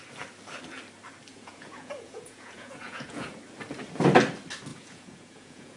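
A dog and a fox tussling in play on a blanket-covered sofa: soft rustling and scuffling, with one short, loud animal cry about four seconds in.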